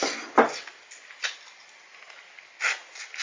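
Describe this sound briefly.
Close-up eating sounds of soy-sauce-marinated rock crab with rice.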